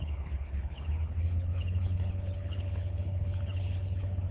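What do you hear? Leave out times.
Low rumble of a WDM-3A diesel locomotive's ALCO 16-cylinder turbocharged engine approaching at a distance with a long freight train.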